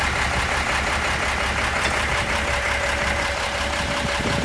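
Truck engine of a truck-mounted tree spade idling steadily while running the spade's hydraulics. A thin steady whine comes in about halfway.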